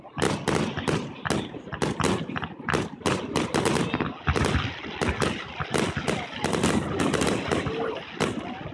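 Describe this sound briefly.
Aerial fireworks going off in quick succession.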